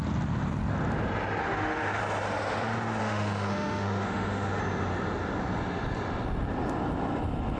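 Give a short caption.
Road traffic passing close by: cars going past one after another, their engine hum and tyre noise swelling and fading over a steady roar. The sound changes abruptly a few times where the footage is cut.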